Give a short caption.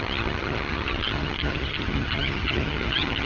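Little terns calling.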